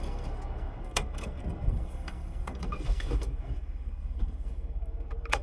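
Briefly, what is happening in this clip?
Semi truck engine running with a steady low drone and a few rattling clicks.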